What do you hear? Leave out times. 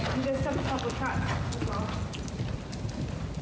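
Hoofbeats of a horse cantering on the sand footing of an indoor arena, a run of soft thuds that grows fainter as the horse moves away.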